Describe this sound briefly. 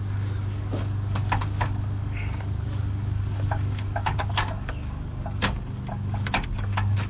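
Irregular clicks and clunks of plastic covers and metal AC line fittings being handled and pried as the pickup's AC condenser is worked loose, in scattered clusters, over a steady low hum.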